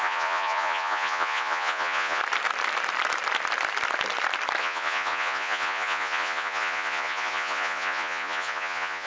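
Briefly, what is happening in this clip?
Audience applauding: dense, steady clapping.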